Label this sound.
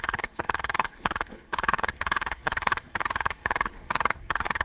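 airsoft gun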